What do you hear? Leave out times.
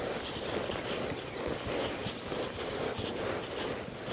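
Horse walking under a rider on soft arena sand: muffled, uneven hoofbeats.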